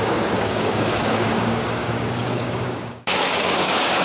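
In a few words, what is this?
ocean waves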